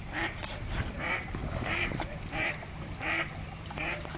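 A hen duck quacking over and over in a steady run, about one quack every two-thirds of a second: alarm calls of a mother duck with a dog swimming after her ducklings.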